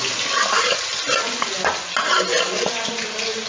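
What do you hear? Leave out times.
Marinated chicken pieces deep-frying in hot oil in a kadai: a loud sizzle that starts as they go in, slowly fades.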